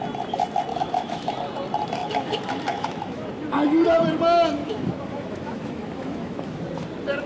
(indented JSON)
{
  "title": "jiron Unión Lima. Perú",
  "date": "2011-07-18 16:25:00",
  "description": "principal street on downtown. Very commercial place.",
  "latitude": "-12.05",
  "longitude": "-77.03",
  "altitude": "94",
  "timezone": "America/Lima"
}